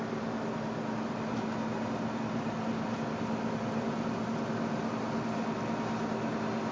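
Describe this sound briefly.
Steady mechanical hum made of several fixed tones, unchanged throughout.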